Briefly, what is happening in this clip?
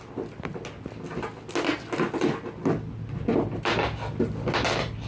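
A cat pawing and stepping about on paper and a small cardboard box.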